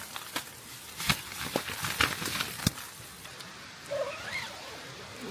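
A camper handling gear and moving about at a tent: a run of sharp clicks and knocks, then, as he crawls in under the fabric, a short squeak rising in pitch about four seconds in.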